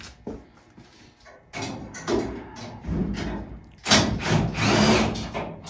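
Cordless drill running in several short bursts, the loudest near the middle, its motor whining up and back down, as fasteners are taken out of a dirt late model's body panels.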